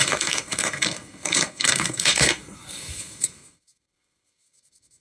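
Plastic felt-tip pens and their caps clattering and clicking as they are picked through and handled, in quick irregular clicks, loudest about two seconds in. The sound cuts off suddenly to dead silence a little under three and a half seconds in.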